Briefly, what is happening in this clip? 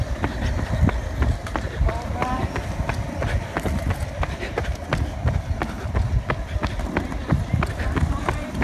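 Running footsteps on asphalt, with wind and handling rumble on a hand-held phone microphone.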